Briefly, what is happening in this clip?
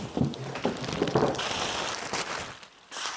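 Plastic wrapping crinkling and rustling as it is pulled off a robot vacuum's docking station, with a couple of knocks as it is handled.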